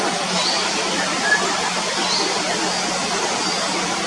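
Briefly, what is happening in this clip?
Steady rush of water flowing over rocks.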